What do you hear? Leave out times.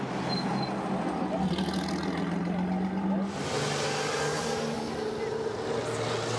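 Vintage open-top cars' engines running at low speed as the cars drive past one after another.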